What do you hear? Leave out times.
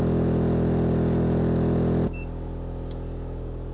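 EcoFlow Smart Generator (Dual Fuel) engine running steadily on bottled gas under load.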